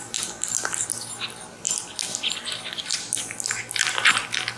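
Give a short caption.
A young tabby kitten suckling from a milk bottle.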